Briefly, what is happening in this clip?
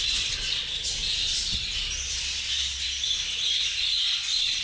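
A flock of budgerigars chattering and chirping all at once, a dense, unbroken high-pitched twittering of many birds.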